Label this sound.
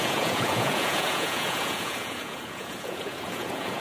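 water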